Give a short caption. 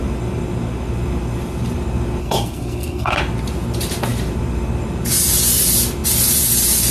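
Cooking oil sprayed from a spray bottle in four hissing bursts.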